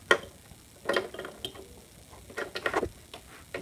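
A quiet room with a few sharp small clicks and taps at irregular moments: a single click early, then short clusters of clicks about a second in and again near three seconds.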